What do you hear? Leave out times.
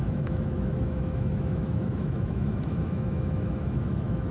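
Steady in-flight cabin noise inside an Embraer E175 airliner: a constant low rumble of its GE CF34 jet engines and the airflow past the fuselage, with a faint steady hum running through it.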